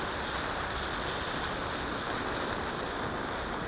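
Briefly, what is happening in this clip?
Steady rushing noise of airflow and propeller picked up by the onboard camera of a model aircraft in flight. It stays even throughout, with no clear pitch or changes.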